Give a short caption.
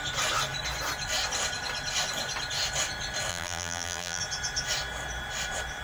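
Rubbing and light scraping from hands handling twisted-wire eel hooks strung on a line, with scattered small clicks, over a steady faint high-pitched whine.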